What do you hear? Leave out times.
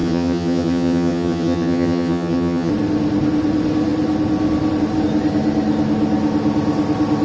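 Interior of an Alexander Dennis Enviro 300 single-deck bus on the move.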